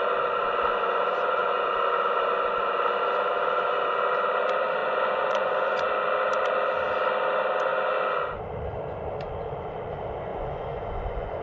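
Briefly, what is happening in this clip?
Radio-controlled Hitachi ZX135US model excavator's hydraulic pump whining steadily.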